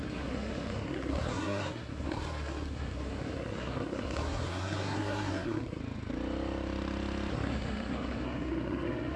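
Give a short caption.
Yamaha Grizzly 700 ATV's single-cylinder engine running under throttle, its pitch rising and falling several times as the throttle opens and closes.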